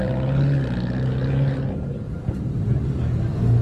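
Engines and exhausts of lowered, modified cars running at low revs as they drive slowly off one after another, giving a steady low drone.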